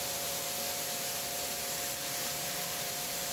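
Inc-co 1500-watt electric pressure washer running with the gun's trigger held: a steady hiss of the high-pressure water jet spraying across floor tiles, over a steady whine from the pump motor.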